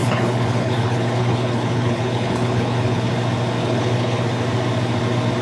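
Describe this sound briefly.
Fume hood exhaust fan running with a steady low hum.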